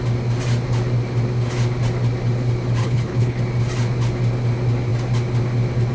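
A steady low machine hum, with faint, irregular ticks scattered over it.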